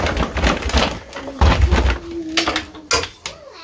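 A wooden coat hanger with a garment is hung on a metal coat rod: coat fabric rustles, there is a heavy knock about one and a half seconds in, and the hanger's metal hook clicks sharply onto the rod near the end.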